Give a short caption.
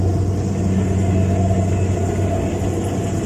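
Rice combine harvester's diesel engine running steadily as it reaps, a low even drone.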